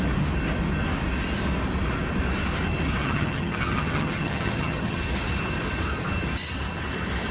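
Covered hopper cars and a tank car of a freight train rolling slowly past: a steady rumble of steel wheels on rail, with a thin, steady wheel squeal over it and a few clanks.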